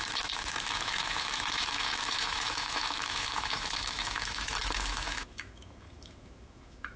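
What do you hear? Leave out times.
A pan of spicy braised chicken stew simmering with a steady bubbling hiss.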